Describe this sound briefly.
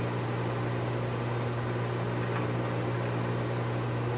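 Film projector running: a steady, unchanging motor and fan hum with hiss.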